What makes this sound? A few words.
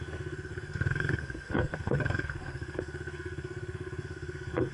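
dirt bike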